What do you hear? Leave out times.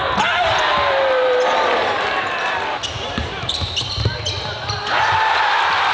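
Basketball game sound in a gym: the ball bouncing on hardwood, sneakers squeaking, and players' and spectators' voices echoing in the hall.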